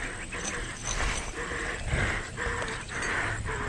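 Mountain bike rolling over a rocky, gravelly dirt trail: tyres crunching on loose stones and the bike rattling over the bumps, with a low rumble and a noise that pulses about twice a second.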